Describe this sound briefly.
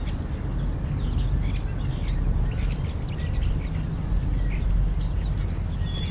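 Scattered short chirps and calls of European starlings and house sparrows at a feeding pile, over a steady low rumble.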